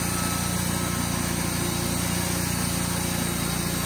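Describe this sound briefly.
A small engine-driven machine running steadily at high speed.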